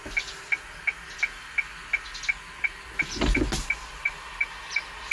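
The hazard-light flasher of a 1-ton Hyundai Porter truck ticking steadily, about three clicks a second, with the engine off. A short bump of handling noise comes about three seconds in.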